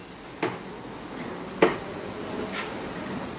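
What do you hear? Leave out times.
Light, scattered metallic clicks and knocks as a knife handle is shifted between two steel ball bearings in the jaws of a bench vise, the setup used to flare the handle's lanyard tube.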